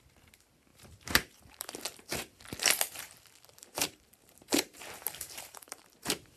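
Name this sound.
slime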